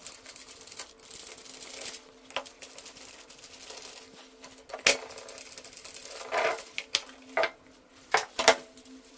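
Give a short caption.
Gloved hands handling the metal parts of a Suzuki GS 150 motorcycle engine.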